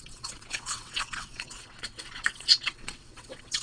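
Close-miked chewing of a deep-fried, battered chili pepper stuffed with meat (gochu-twigim), with irregular sharp crackles as the fried coating is bitten and chewed.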